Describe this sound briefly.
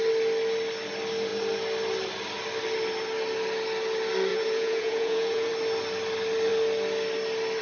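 Bissell PowerTrak Revolution bagless upright vacuum running on a carpet rug, its motor holding a steady whine that dips briefly in pitch a few times. The owner puts its sound down to the machine having sat unused for a long time, perhaps in its bearings.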